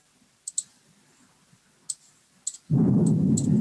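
About six faint, scattered clicks at a computer, typical of clicking with a mouse or keys. Near the end comes a louder low, muffled rumbling noise.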